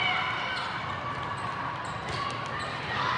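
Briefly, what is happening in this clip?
Volleyball hall din: many overlapping voices from players and spectators carrying in a large, echoing hall, with a few sharp thuds of a volleyball being struck during the rallies.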